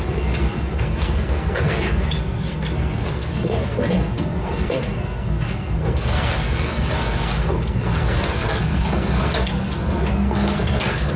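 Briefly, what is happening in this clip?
Kitchenware being unpacked from plastic wrapping: crinkling plastic with scattered clinks and knocks of dishes.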